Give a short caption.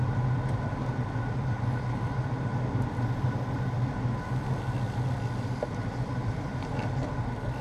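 Riding noise from a road racing bicycle in a bunch of riders at speed: wind rushing over the action camera's microphone and tyres on tarmac, a steady low rumble with a faint constant whine over it.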